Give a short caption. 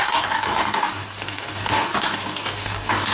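Frozen mixed vegetables tipped from a plastic bag into a plastic microwave container: hard frozen pieces clattering in with the bag crinkling.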